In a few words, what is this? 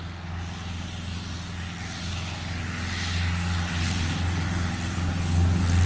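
airplane engine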